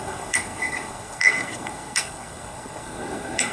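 A spoon clinking against a teacup: five or six light, ringing clinks, unevenly spaced.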